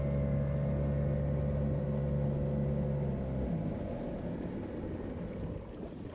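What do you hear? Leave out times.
Small fishing boat's outboard motor running steadily under way.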